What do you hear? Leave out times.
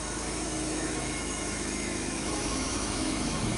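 Wood-Mizer LT35 portable bandsaw sawmill running under load, its band blade sawing a board lengthwise off a large Douglas fir cant, a steady mechanical drone.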